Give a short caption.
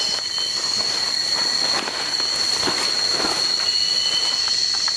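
Cicadas droning in one steady, high-pitched note.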